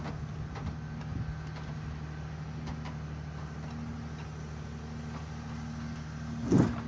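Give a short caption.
Forwarder's diesel engine running steadily while its hydraulic crane swings and works the grapple, with a handful of sharp knocks and thuds of logs and grapple.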